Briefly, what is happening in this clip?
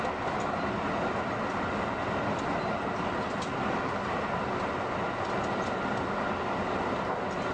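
JR West 223 series electric multiple unit motor car (KuMoHa 223) running along the line at steady speed: wheel-and-rail noise with an even motor hum that neither rises nor falls.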